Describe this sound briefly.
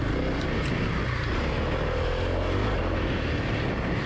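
Kawasaki KLX300 dirt bike's single-cylinder four-stroke engine running under way on a trail, its pitch rising and falling with the throttle.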